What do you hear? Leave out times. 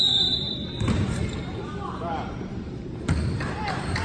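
Spectators talking and calling out over a youth basketball game in a gym, with the ball bouncing on the hardwood court.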